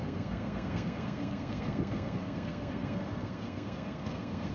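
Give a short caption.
Porto Metro Eurotram light-rail train running across a bridge with a steady low rumble.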